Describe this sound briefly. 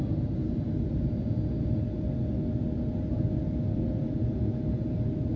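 Steady jet airliner cabin noise: an even drone of the engines and the air rushing past the fuselage, with a faint steady hum above it.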